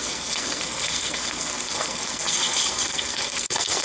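Zucchini, bell peppers and onions sizzling in oil in a wok, a steady hiss with scattered small crackles. Near the end there is a brief break, then the sizzle comes back a little louder with one sharp pop.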